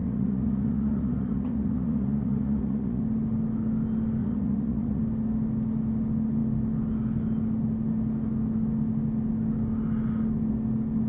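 A steady machine hum with one constant low tone, unchanging throughout, and a faint click about five and a half seconds in.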